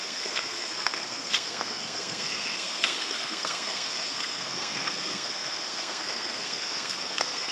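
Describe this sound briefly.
Steady high-pitched drone of insects.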